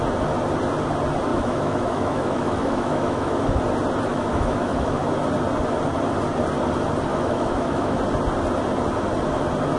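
Steady background hum and hiss, like a fan or room noise, with no distinct events.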